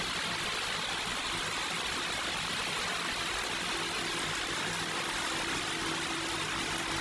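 Steady background hiss, with a faint low hum coming in about halfway through.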